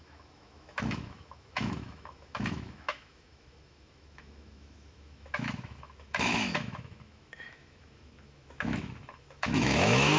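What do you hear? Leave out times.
Two-stroke chainsaw being pull-started: about a dozen quick rips of the starter cord, each with a brief cough from the engine.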